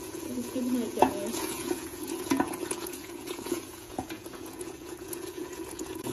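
A spoon stirring thick, wet masala paste in a metal pot, with scattered scrapes and light knocks against the pot starting about a second in, over a steady low hum.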